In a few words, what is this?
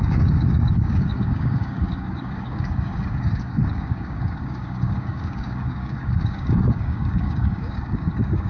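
tractor engine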